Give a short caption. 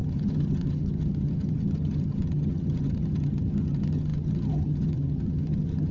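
Steady low rumble inside the cabin of a Boeing 737-800 taxiing, its CFM56-7B engines at low power, holding an even level throughout.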